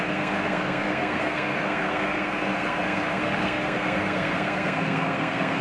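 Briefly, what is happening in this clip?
Rotating stainless-steel drum roasting machine running: a loud, steady mechanical whir and hiss with a faint low hum underneath.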